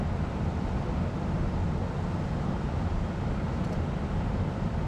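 Steady rushing roar of a fast-flowing river running over shallow rapids, an even, unbroken wash of water.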